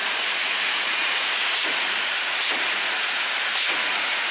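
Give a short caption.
The Hellfire jet truck's General Electric J79 turbojet running.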